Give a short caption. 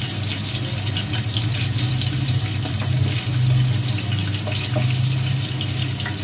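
Tap water running and splashing in a kitchen sink, over a steady low hum.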